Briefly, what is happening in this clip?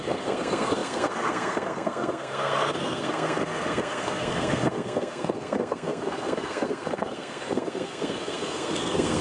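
Commuter train coaches running slowly over curved yard tracks, a steady rumble with rapid clanking.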